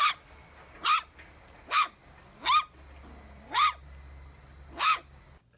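A small puppy barking: six short, high-pitched barks, roughly one a second, each rising quickly in pitch.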